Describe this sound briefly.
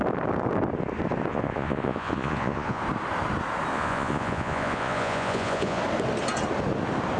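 Steady rumble of a container freight train moving slowly through a rail yard behind a Class 66 diesel locomotive.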